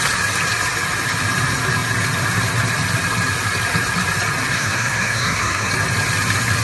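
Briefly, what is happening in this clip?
Water running steadily from a sink faucet, pouring over a small puppy being washed under the tap.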